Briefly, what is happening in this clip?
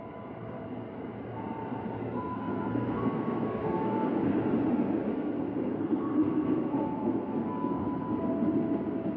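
KRL Commuterline electric multiple unit pulling into the station.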